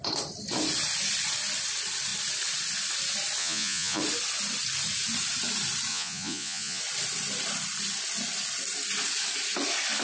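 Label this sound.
frying meat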